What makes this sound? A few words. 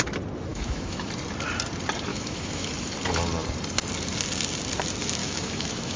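frying food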